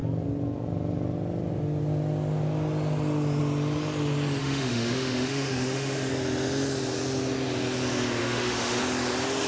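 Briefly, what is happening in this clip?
Super Stock pulling tractor's turbocharged engine at full throttle on a pull, a steady engine note under a high whine.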